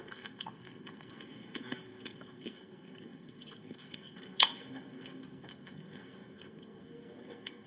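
A man chewing a mouthful of a Wendy's fast-food sandwich: soft, wet mouth clicks and smacks, with one louder click about four seconds in.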